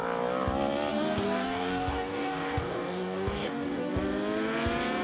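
1000 cc superbike engines at full throttle, the note climbing steadily, dropping at a gear change about three and a half seconds in, then climbing again.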